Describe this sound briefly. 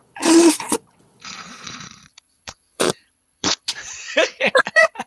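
Short bursts of voices and non-word vocal noises.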